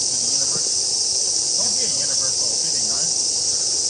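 A chorus of cicadas buzzing in a steady, high-pitched drone, with faint voices underneath.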